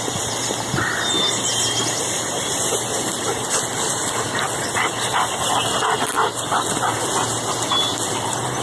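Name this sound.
dog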